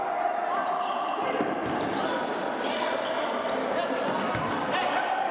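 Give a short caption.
Basketball being dribbled and bounced on a hardwood gym floor during live play, amid continuous shouting and chatter from players and spectators, echoing in the large gym.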